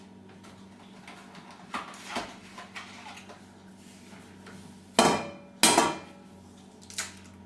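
Stainless steel mixing bowl clanking twice, two sharp ringing knocks less than a second apart, after some softer handling noises. These are the strikes of eggs being cracked on the bowl.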